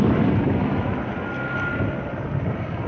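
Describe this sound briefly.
Eurocopter AS350 B3 helicopter flying away after takeoff.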